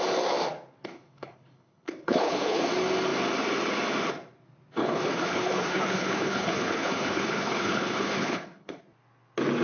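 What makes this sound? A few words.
blender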